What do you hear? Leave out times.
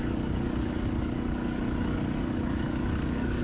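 KTM dirt bike engine running steadily while under way, its revs rising and falling slightly a few times.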